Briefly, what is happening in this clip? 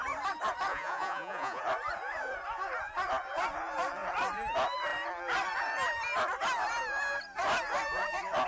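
A team of harnessed sled dogs barking, yipping and howling all at once. Many wavering howls overlap with sharp barks in a loud, unbroken din. The dogs are excited and eager to start pulling the sled.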